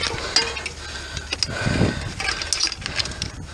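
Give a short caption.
Scattered small clicks, taps and scrapes of gravel, bike and riding gear as a crashed mountain biker shifts on rocky ground beside his bike.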